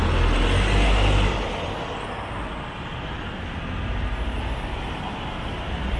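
City street traffic: a motor vehicle passes close by with a low rumble and tyre noise for about the first second and a half, then fades into a steady background of traffic.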